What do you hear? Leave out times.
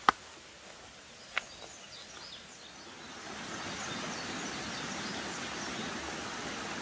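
Outdoor rural ambience.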